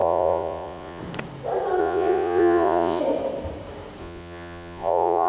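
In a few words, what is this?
voice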